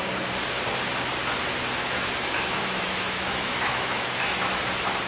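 Steady room hiss with a low hum, and a few faint taps of chalk on a blackboard about three and a half seconds in.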